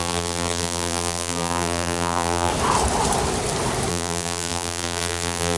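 A steady, rain-like hiss with a few faint short tones in the middle.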